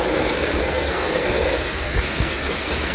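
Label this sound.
waterfall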